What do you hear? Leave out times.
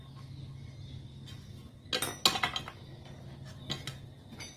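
Scattered clinks and knocks as a motorcycle tyre and new inner tube are worked by hand onto a cast wheel rim.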